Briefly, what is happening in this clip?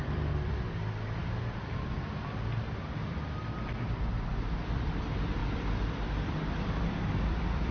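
Road traffic on a city street: cars and vans driving past close by with a continuous low engine rumble.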